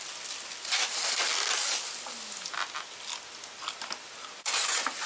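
Plastic food bags crinkling and styrofoam take-out containers being handled while shrimp are peeled by hand. It comes in a few short bursts of rustling, with the loudest near the end.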